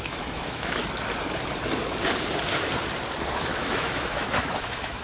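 Sea waves washing and splashing over shore rocks, with wind rumbling on the microphone.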